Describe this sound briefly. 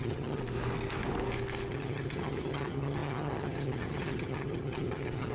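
Blocks of gym chalk crushed and crumbled by hand into a heap of chalk powder: soft, scattered crunching and crackling.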